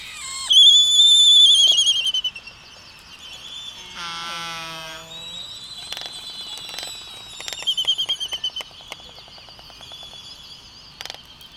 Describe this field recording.
Laysan albatross dancing ... Sand Island ... Midway Atoll ... bird calls ... laysan albatross ... canary ... open lavaliers on mini tripod ... background noise ... windblast ... and voices ...